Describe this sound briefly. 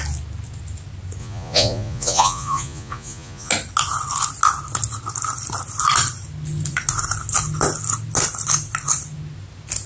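Slime being squeezed and pressed by hand, with sticky clicks and pops and crackly stretches where it is worked into foam-bead slime.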